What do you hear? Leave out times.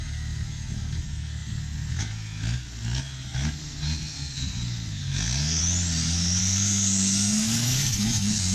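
Diesel engine of a narrow wooden long-tail boat running under way.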